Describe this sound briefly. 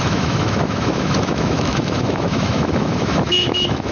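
Motorcycle riding along in traffic: steady engine and road-wind noise, with short vehicle horn toots several times.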